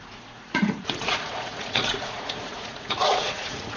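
Chicken braising in its sauce in a wok, bubbling and sizzling. The sound starts suddenly about half a second in, with a few knocks of a utensil against the pan.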